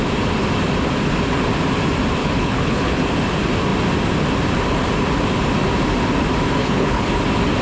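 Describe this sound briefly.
Class 471 electric multiple unit running along the line: a steady rumble of wheels and running noise with a faint steady whine.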